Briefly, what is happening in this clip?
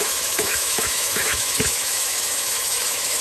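Saltfish (salted cod) with onion, peppers and tomato sizzling in oil in a cooking pot.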